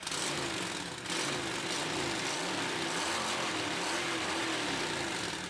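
Honda VT1300 Fury's 52-degree V-twin engine revved hard and held up, heard close at the chrome mufflers. It comes in suddenly about a quarter second in, eases briefly near one second, then stays loud until just before the end.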